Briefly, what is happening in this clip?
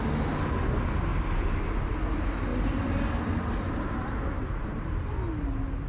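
Steady city street traffic noise: a continuous rumble of passing and running vehicles.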